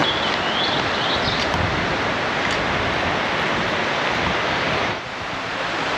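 Steady outdoor rushing noise, as of wind, with a few faint high chirps in the first second and a half; the noise dips briefly about five seconds in.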